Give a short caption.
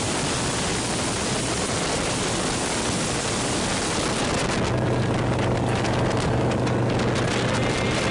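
Motorcycle engine running steadily at highway cruising speed with heavy wind noise on the microphone.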